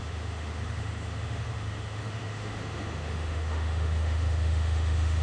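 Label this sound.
diesel engine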